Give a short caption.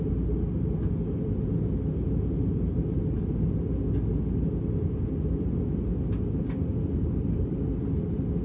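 Steady low rumble of an airliner's cabin in flight, the noise of the engines and the air rushing past the fuselage, heard from inside the cabin.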